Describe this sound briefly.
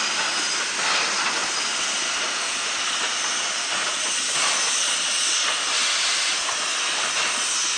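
Train of passenger coaches rolling slowly past, wheels clicking over the rail joints and squealing now and then in a thin high tone, over a steady hiss.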